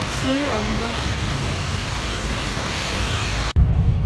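Steady loud rushing noise, with a person's voice heard briefly about half a second in. Just before the end it cuts abruptly to the low rumble of a car heard from inside the cabin.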